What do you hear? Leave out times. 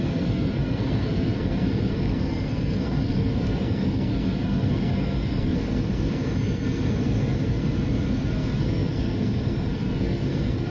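Aircraft cabin noise during the landing approach: a steady low roar of engines and airflow. A faint high whine shifts in pitch a few times.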